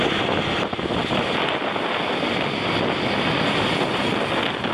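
Steady wind rush on the microphone mixed with a moped engine running, heard from a moving moped.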